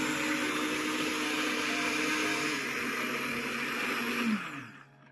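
Electric countertop blender running at speed, liquefying apple chunks and water into juice. About four and a half seconds in it is switched off, and the motor whine falls in pitch as the blades spin down.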